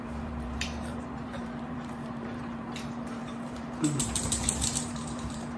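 Crisp, clicky crunching of someone chewing potato chips: a couple of single crunches, then a quick run of them a little past the middle, over a faint steady hum.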